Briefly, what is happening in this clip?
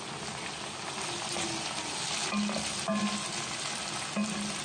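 Chopped tomatoes and spices sizzling in hot oil with fried onions, stirred with a wooden spatula that knocks against the pan a few times.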